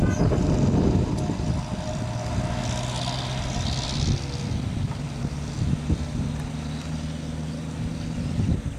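Road vehicle engines, led by a Lanka Ashok Leyland bus's diesel engine running as the bus moves off, with a steady engine hum in the middle. The noise eases near the end.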